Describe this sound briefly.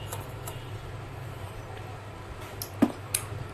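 A small stainless steel bowl set down on a steel thali plate.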